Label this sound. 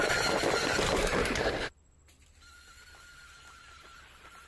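gear motor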